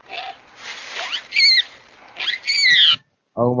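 Hamadryas baboons screaming while fighting over food: several shrill, wavering screams that fall in pitch, the loudest two in the second half. They cut off abruptly near the end.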